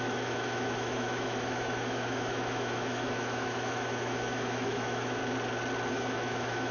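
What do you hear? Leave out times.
Film projector running: a loud, steady mechanical whirr with a constant hum and a thin high whine, unchanging throughout.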